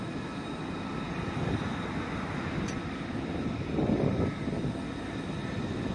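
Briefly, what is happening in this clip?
Fighter jet engines running at idle on the flight line.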